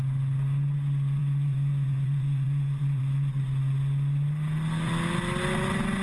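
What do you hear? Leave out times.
2008 Suzuki Hayabusa's inline-four engine running under a rider, its note dipping and climbing with the throttle.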